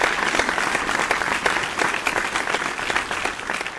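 Crowd applauding: a dense, steady clatter of many hands clapping, dying away near the end.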